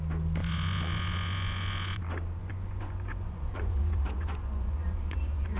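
Blue Bird All American front-engine school bus running with a steady low rumble as it pulls away. About half a second in, a high-pitched tone lasts about a second and a half, and light clicks and ticks are scattered throughout.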